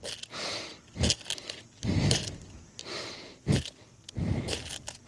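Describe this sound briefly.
Fire-starter rod struck repeatedly with a striker.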